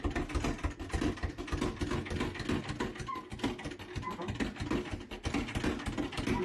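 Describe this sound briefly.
Hand-pumped hydraulic motorcycle/ATV scissor lift being jacked up under load: a rapid, uneven run of clicks and clunks from the pump strokes and the lift's moving parts.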